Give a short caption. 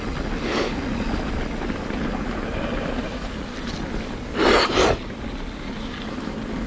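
Mountain bike riding down a dirt trail: a steady rumble of tyres rolling and wind on the microphone, broken by about six short clatters from the bike going over bumps.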